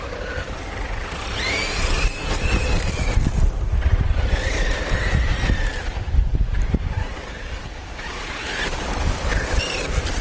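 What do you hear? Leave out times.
Team Associated Rival electric RC monster truck, with a brushless motor on 6S, driving hard on gravel. The motor and drivetrain give a whine that rises and falls in pitch with the throttle, over the crunch and spray of gravel under the tyres.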